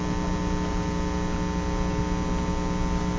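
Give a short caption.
Steady electrical mains hum with its buzzing overtones, as loud as the surrounding speech, with a few faint clicks.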